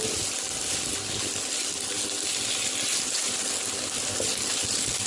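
Chopped onion, green chilli and carrot sizzling steadily in hot oil in a wok-like pan while a wooden spatula stirs them. The carrots are being cooked only lightly, to keep some crunch.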